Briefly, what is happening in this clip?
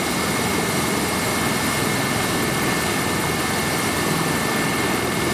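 Eurocopter EC135 twin-turbine helicopter running with its rotor turning: a constant rush of engine and rotor noise with a steady high turbine whine.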